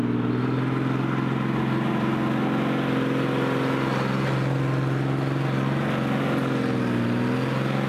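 Explosion-proof tugger's Chrysler-Nissan diesel engine running steadily on the move, its speed dipping briefly and picking back up about seven seconds in.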